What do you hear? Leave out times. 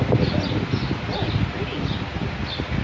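Outdoor ambience: an uneven low rumble, like wind on a phone microphone, with short high chirps of small birds scattered throughout.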